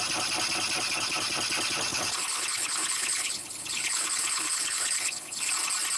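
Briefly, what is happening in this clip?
Mini lathe running at about 300 rpm while a tailstock twist drill cuts into a spinning brass door knob, boring the hole out to tapping size for a quarter-inch BSP thread.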